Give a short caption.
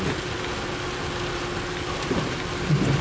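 Rain falling on a car and a double-stack intermodal freight train rolling past, heard from inside the car as a steady low rumble and hiss. A few low thumps come and go, some of them as the windshield wipers sweep.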